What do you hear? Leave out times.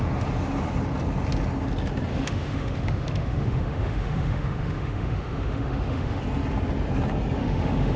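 Car driving on a dirt and gravel road, heard from inside the cabin.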